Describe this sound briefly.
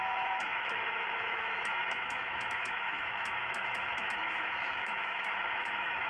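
Super Star 2000 CB radio receiving, its speaker hissing with static as the channel selector is turned.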